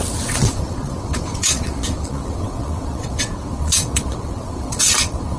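A handful of faint, short clicks and scrapes from a steel tape measure being pulled out and held against a catalytic converter, the sharpest about one and a half and three and a half seconds in.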